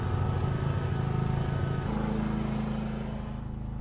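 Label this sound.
generator engine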